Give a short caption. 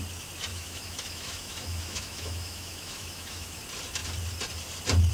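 Crickets chirring steadily at night.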